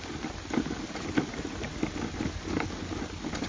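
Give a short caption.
Footsteps and small dogs' paws on a dry, leaf-littered woodland dirt path.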